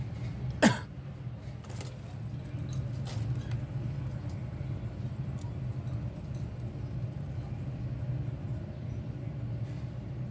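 A steady low hum or rumble, with a single loud sharp knock about half a second in and a few faint ticks after it.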